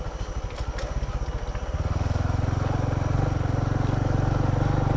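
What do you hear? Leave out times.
Three-wheeled motorcycle's engine running under load on a muddy track.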